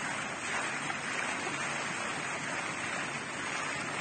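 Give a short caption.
Fountain splashing.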